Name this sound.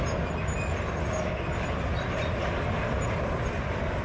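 freight train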